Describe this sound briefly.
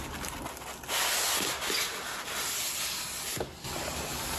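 Unboxing handling noise: a plastic mailer bag rustling and tearing, cardboard box flaps being pulled open, and a styrofoam block rubbing and scraping.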